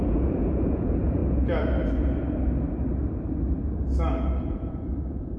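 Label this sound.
voice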